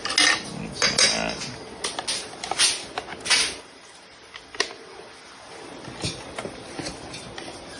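A plastic yogurt tub and a wooden spoon handled: several sharp clacks in the first four seconds, then fainter scraping and light knocks as thick plain vegan yogurt is scooped from the tub.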